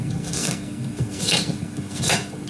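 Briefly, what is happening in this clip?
Knife slicing a cucumber on a wooden cutting board.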